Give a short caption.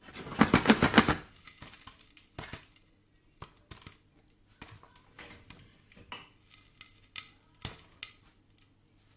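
Popcorn popping in a lidded stainless-steel pot on a glass hob: scattered sharp pops.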